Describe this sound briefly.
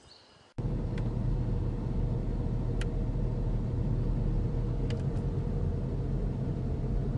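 Car driving slowly along a paved road, heard from inside the car.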